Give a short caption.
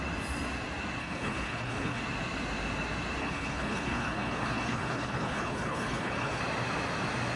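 New Woojin-built Seoul Metro Line 8 subway train rolling slowly through a station with a steady rumble and a faint steady high whine.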